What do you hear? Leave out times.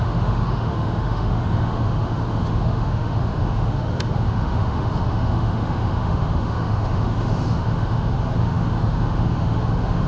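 Steady engine and road rumble heard from inside a car cruising at motorway speed, a low, even drone with a faint hum.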